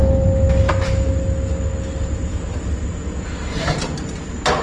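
A steel firewall panel rings with a single clear tone after being set down, fading away over about the first second, over a low dying rumble. A light metallic knock comes about a second in and another near the end.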